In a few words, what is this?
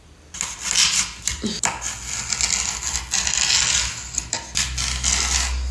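knife cutting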